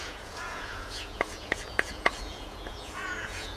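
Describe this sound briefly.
A small whittling knife being stropped on a leather paddle strop loaded with green honing compound: quiet strokes of the blade along the leather with irregular light ticks as it is turned and set down at each pass.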